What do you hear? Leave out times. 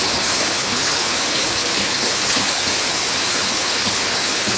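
Chicken and tomato masala gravy sizzling and simmering in a steel pot on the stove: a steady hiss with a few sharp pops.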